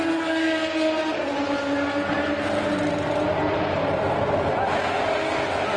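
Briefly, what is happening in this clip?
Engines of several open-wheel race cars running at high revs on the circuit, their pitch rising and falling over and over with gear changes and passes, with several cars heard at once.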